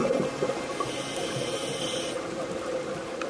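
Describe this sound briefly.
Underwater sound of scuba regulator breathing.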